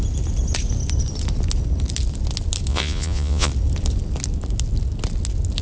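Wood fire burning in a fireplace: irregular sharp crackles and pops from the burning logs over a low steady rumble, the loudest pop about three seconds in. A faint high whistle sounds in the first second or so.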